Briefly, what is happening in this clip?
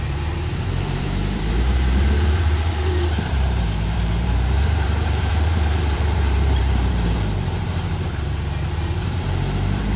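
Engine of small earthmoving machinery running loud, its speed rising and falling again and again as the machine works.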